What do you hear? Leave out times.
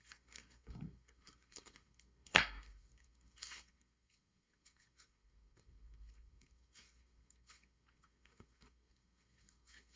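Slime being worked by hand, with irregular sticky crackles and small pops.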